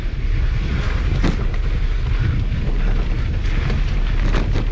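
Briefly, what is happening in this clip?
Wind buffeting the microphone of a camera on a mountain bike riding fast down a dirt trail, a steady low rumble with scattered sharp clicks and knocks from the bike rattling over the ground.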